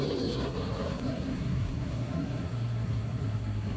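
Yamaha MT-09's 890 cc three-cylinder engine under way, its pitch stepping up sharply just under a second in as the Y-AMT automated gearbox drops a gear on the paddle. The engine note then fades, leaving a steady rush.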